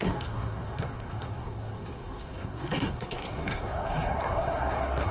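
A torque wrench tightening a bolt, with one sharp click about a quarter second in, the click of the wrench reaching its set torque. A few lighter metal clicks and taps follow near three seconds as the socket is handled.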